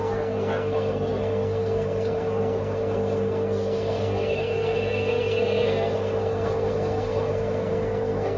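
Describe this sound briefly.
Aquarium equipment humming steadily, with water trickling and splashing into the tank.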